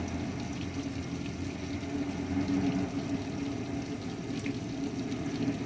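Heavy rain falling steadily, with scattered faint drop ticks, over the low wash of cars driving through flooded street water and throwing spray. Faint overall.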